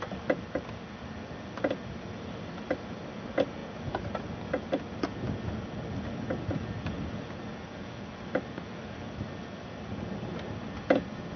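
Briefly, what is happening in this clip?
Wildfire burning through black spruce forest: irregular sharp pops and crackles over a low steady rumble.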